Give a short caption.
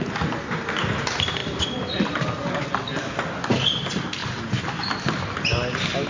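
Table tennis balls clicking off bats and tables from several matches in a sports hall, in an irregular patter of short, sharp pings, with players' voices in the background.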